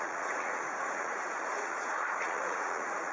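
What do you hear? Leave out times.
Steady rush of water pouring over a low river weir, an even hiss of noise with no clear pitch.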